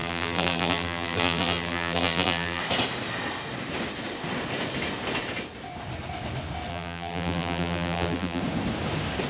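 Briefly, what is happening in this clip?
Container freight train wagons passing at speed over rail joints, the wheelsets striking each joint in a fast, regular clickety-clack rhythm.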